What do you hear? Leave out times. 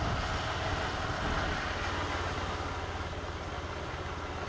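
Motorcycle engine running steadily at a low pitch under way.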